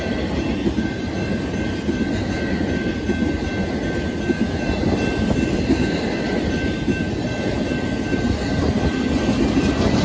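Intermodal freight train of highway trailers on flatcars rolling past: a steady loud rumble and clatter of wheels on rail, with a faint steady high whine above it.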